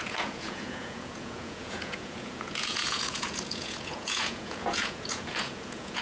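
Biting and chewing crispy-coated boneless honey fried chicken: a run of short, irregular crunches from about three seconds in. There is a sharp tap near the start.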